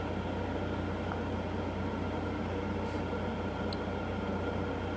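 Steady low hum of a fan or similar machine running in the room, with a couple of faint ticks as rock chips are moved by hand in a plastic pan.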